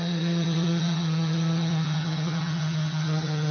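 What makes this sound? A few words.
car engine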